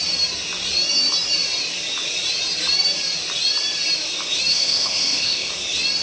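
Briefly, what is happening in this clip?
Tiny electric motors and twin stacked rotors of a toy RC helicopter whining high.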